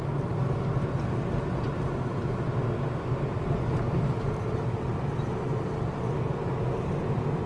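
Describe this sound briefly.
Car driving, heard from inside the cabin: a steady low drone of engine and tyre noise.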